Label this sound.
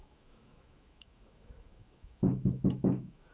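lock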